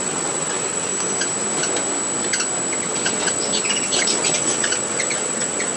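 Ruby-throated hummingbirds chipping around a feeder: many short, high ticks, scattered and thickest near the middle, over a steady high-pitched whine.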